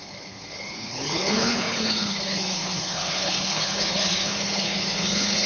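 UP Air UPair One quadcopter's electric motors and propellers spooling up in a rising whine about half a second in as it lifts off. It settles into a steady buzzing hum while hovering.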